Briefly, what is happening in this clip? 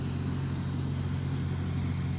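A steady low mechanical hum, like a motor running, throughout.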